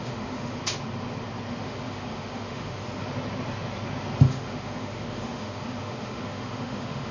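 Steady low kitchen hum, with a short click about half a second in and a single thump, the loudest sound, about four seconds in.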